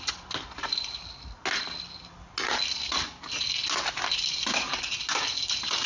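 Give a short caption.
Hockey stick blade fitted with a Hockey Wraparound, tapping and scraping a Green Biscuit off-ice puck across rough concrete while stickhandling.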